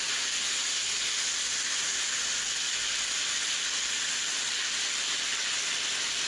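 Raw chicken pieces just added to hot oil in a skillet, sizzling with a steady, even hiss.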